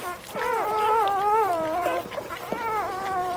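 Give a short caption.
Newborn English setter puppies crying: high-pitched, wavering squeals that rise and fall almost without a break.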